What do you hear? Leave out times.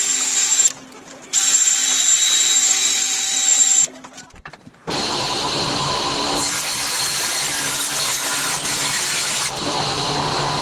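A DeWalt cordless drill drilling rivet holes through aluminium sheet, its motor whining in three short runs with brief stops between them.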